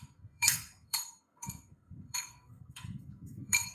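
A metal fork clinking against a glass mixing bowl, about seven clinks in four seconds, each ringing briefly. Between the clinks there is a low scraping as chopped vegetables are stirred in the bowl.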